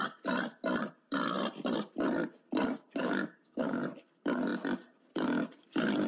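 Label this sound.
wild pig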